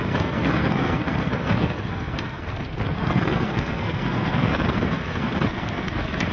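Wind-driven rain lashing a car, with strong gusts blowing in through a knocked-out side window. The noise swells and dips with the gusts.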